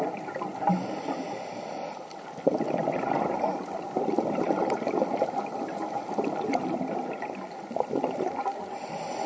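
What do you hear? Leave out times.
Scuba regulator breathing heard underwater.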